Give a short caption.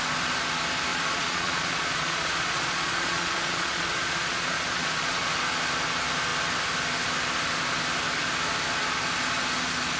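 Large sawmill band saw and its log carriage running with a steady mechanical hum and hiss as a monkeypod log is carried up to the blade.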